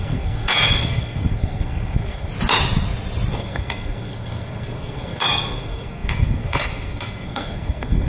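Kitchen cleaver chopping through watermelon, the blade striking the plate beneath: three sharp knocks, then a few lighter taps.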